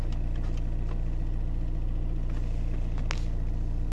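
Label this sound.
car engine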